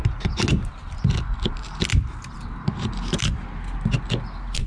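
Hand scraper picking and scraping at flaking paint and an old epoxy patch on wooden boat hull planking: irregular sharp scrapes and clicks, the loudest about every second and a half, with lighter ticks between.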